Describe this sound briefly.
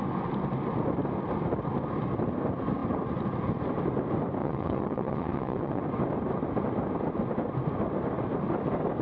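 Steady rush of wind on the microphone of a camera on a road bike riding at about 34 km/h, mixed with road noise.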